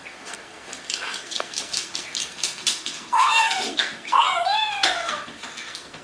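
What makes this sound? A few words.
dog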